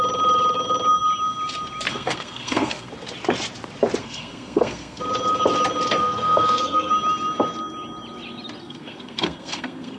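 Telephone ringing: one ring ends about one and a half seconds in and a second long ring follows from about four and a half to seven and a half seconds in. Sharp knocks and clicks fall between the rings and once near the end.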